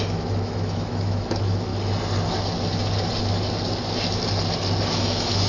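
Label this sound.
sizzling curry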